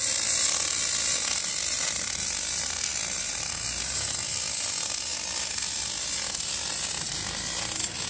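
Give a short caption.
Gas-shielded MIG/MAG welding arc of an orbital pipe-welding carriage running a weld on a steel pipe: a steady hiss.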